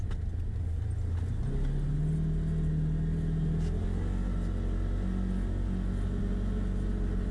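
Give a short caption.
A vehicle's engine running hard while being driven, its pitch rising and falling with the throttle.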